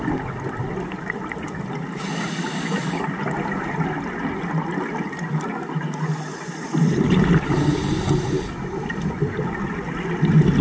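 Scuba diver breathing through a regulator underwater: short hissing inhales alternating with gurgling rushes of exhaled bubbles, in a slow repeating cycle.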